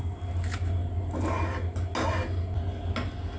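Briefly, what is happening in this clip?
Metal spatula clinking and scraping against a ceramic plate and a frying pan as a fried egg is slid off onto the plate: scattered sharp clinks.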